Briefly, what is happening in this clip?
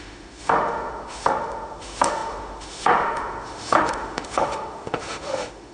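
A kitchen knife chopping on a wooden cutting board.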